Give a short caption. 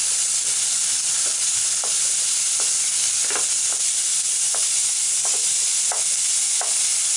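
Chopped onion, garlic, black pepper and cumin sizzling in oil in a non-stick frying pan: a steady hiss.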